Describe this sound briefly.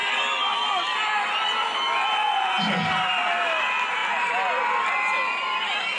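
Large concert crowd cheering, many voices whooping and shouting over one another.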